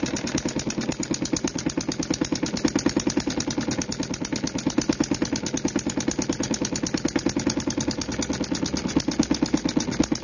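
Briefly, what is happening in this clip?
16cc single-cylinder model diesel stationary engine, with mechanical fuel injection and compression ignition, running on its first run as it warms up: a rapid, even train of firing strokes.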